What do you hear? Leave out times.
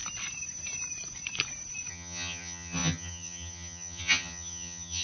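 A steady high insect drone, with small birds chirping in short falling notes now and then, and scattered crackles and snaps from dry leaves and wild oyster mushrooms being picked by hand.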